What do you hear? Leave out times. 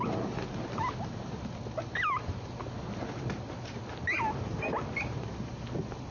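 Maltese puppies giving short, high-pitched squeaks and yips in scattered clusters while they wrestle in play.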